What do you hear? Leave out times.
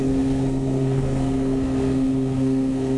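Twin Garrett turboprop engines and propellers of a Beechcraft King Air B100 droning steadily, heard from inside the cockpit, with a slight regular pulsing in the drone.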